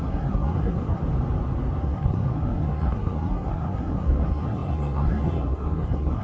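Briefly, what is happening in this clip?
Steady road and engine noise of a car driving at highway speed, heard from inside the cabin: an even low rumble with no changes.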